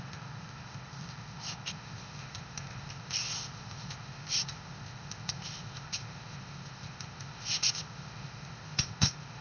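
Small plastic LEGO-compatible bricks being handled and pressed together by hand: scattered light clicks and short scrapes, with two sharp snaps close together about three-quarters of the way through, over a low steady hum.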